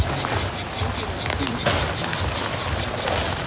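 Insects chirping in a steady, even rhythm of about four to five high pulses a second, with a faint knock or two beneath.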